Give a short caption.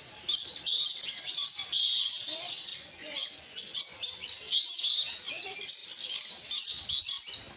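Many birds chirping and chattering, high-pitched and near-continuous, with a few short lulls.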